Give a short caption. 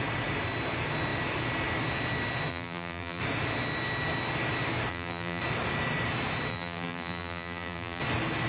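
Roomba robot vacuum cleaning carpet: a steady, faint whir with a high, even whine.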